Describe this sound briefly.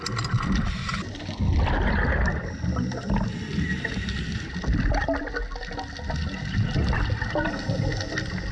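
Diver breathing through a scuba regulator underwater: exhaled bubbles gurgling and rushing past in repeated surges.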